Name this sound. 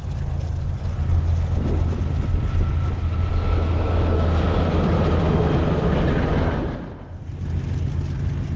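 diesel locomotive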